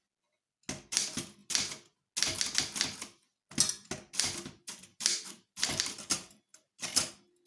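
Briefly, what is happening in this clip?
Facit typewriter keys struck in quick runs, with short pauses between the runs.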